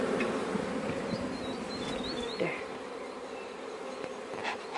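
Honeybees buzzing steadily as they fly around nuc hives close to the microphone.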